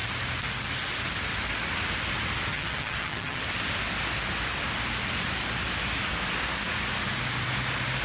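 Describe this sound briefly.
Heavy rain falling steadily on a wet city street and pavement, an even hiss throughout, with a low rumble of traffic on the wet road underneath.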